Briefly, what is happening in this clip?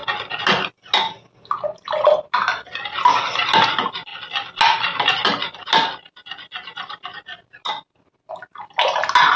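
Steel ladle stirring a wet flour batter in a glass bowl: irregular scraping and sloshing of metal against glass, with sharp clinks now and then.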